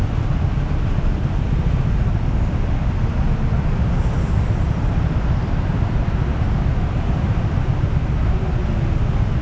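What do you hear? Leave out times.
Busy city street traffic: a steady low rumble of passing vehicles.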